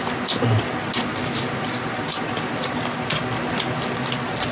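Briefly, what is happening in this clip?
Crunching and sucking of small boiled crabs eaten by hand: irregular sharp cracks of shell and wet smacks at the mouth as the meat is pulled out, with fingers picking at the shells.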